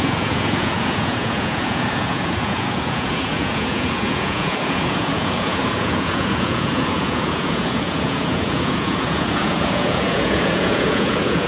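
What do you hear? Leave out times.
Steady rushing outdoor background noise, like distant traffic.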